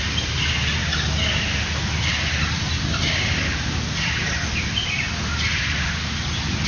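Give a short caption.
Outdoor ambience.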